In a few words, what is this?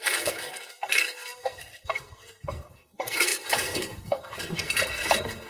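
clinking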